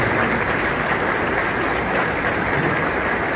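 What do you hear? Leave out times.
Large audience clapping in a hall.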